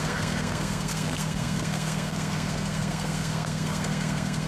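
Steady low hum of an idling car engine, with a few faint clicks.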